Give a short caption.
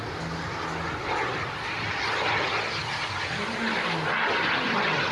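Turbine engine of a large scale RC jet in Red Arrows livery flying past.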